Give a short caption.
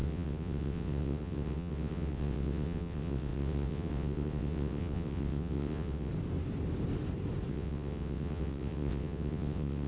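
Cabin noise of a fully loaded Boeing 747-200 on its takeoff roll, heard from the rear of the lower deck: the four engines at takeoff power make a steady, deep rumble.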